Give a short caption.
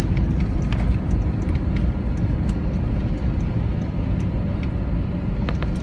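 Steady low rumble in an airliner's cabin as it rolls along the runway after touchdown.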